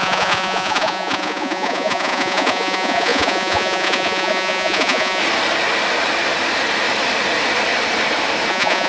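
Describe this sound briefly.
Jet engines of a taxiing Boeing 777-200 airliner running at low power: a steady rushing roar with faint whining tones.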